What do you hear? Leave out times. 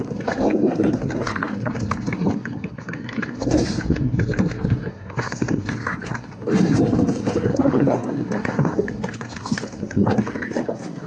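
Mountain bike ridden along a rough dirt trail: tyres rolling over dirt and through muddy patches while the bike rattles and clatters over bumps, in an uneven rush of noise with frequent sharp crackles.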